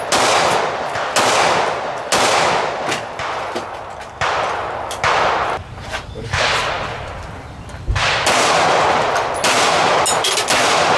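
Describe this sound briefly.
Gunfire at a shooting range.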